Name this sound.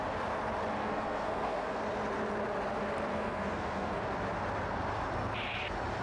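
diesel locomotive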